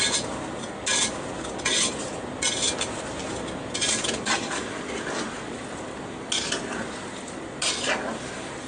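Metal spoon scraping and clinking against the sides of an aluminium kazan as sugar is stirred into strawberries: short strokes about once a second, with a pause of about two seconds midway.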